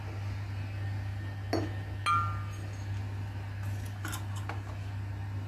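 A few light knocks and clinks of objects being set down on a shelf among glass bottles. One clink about two seconds in has a short glassy ring, and a small cluster of taps comes near the end as a cover is placed on a noodle cup. A low steady hum runs underneath.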